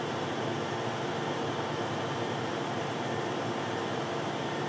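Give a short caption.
Combine harvester running steadily with a constant hum, its hydraulics folding the Geringhoff Harvest Star grain table.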